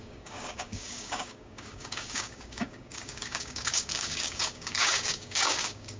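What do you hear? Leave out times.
A sealed box of Panini Black football cards being slit open with a utility knife.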